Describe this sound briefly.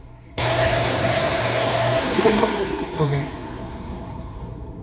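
Handheld electric balloon pump blowing air into an inflatable, switched on and off several times.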